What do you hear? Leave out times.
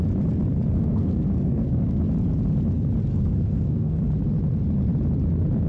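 Jet airliner engine noise heard from inside the passenger cabin: a loud, steady low rumble with no break as the plane moves along the airport.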